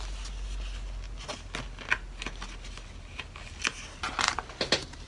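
Alphabet stickers and their paper sheet being handled and pressed onto a Bible page by hand: a scatter of short, sharp paper crinkles and light taps, starting about a second in and getting busier toward the end.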